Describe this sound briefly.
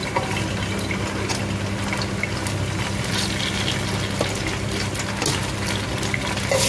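Paneer cubes shallow-frying in oil in a pan, a steady sizzle, with a few sharp clicks as more cubes are put in with a steel spoon.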